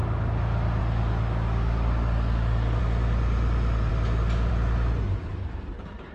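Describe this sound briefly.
International 686 tractor's engine running at a steady speed as the tractor is driven.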